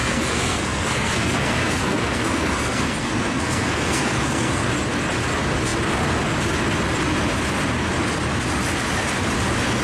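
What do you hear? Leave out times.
Freight train of tank cars rolling steadily past.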